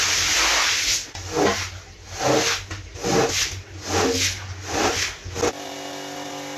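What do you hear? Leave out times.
Rotary floor scrubber's motor humming.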